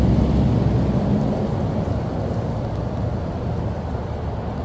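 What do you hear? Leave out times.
Road traffic heard at a distance.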